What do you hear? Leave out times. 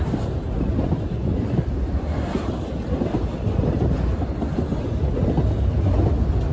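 A CSX diesel freight locomotive approaches and passes close by.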